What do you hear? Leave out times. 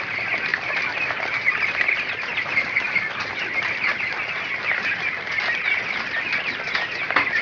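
A flock of caged quail chirping, a dense, unbroken chatter of many short calls.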